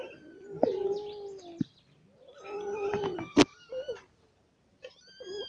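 Cats meowing over food: three drawn-out meows with gliding pitch, and a sharp click about three and a half seconds in.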